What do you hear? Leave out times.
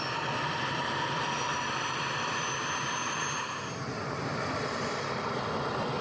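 KingTech K-140 model jet turbine spooling up.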